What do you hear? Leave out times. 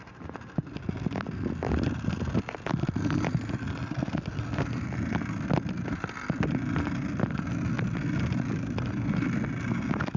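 Wind rumbling on a phone's microphone while riding a bicycle, with scattered knocks and rattles from the bike and the handheld phone.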